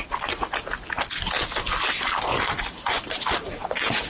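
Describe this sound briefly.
Close-miked chewing of pizza: crisp crust crunching and wet mouth sounds, a dense run of small irregular clicks and crackles.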